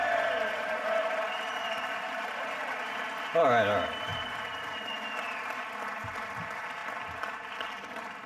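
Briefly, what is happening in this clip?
Audience applause.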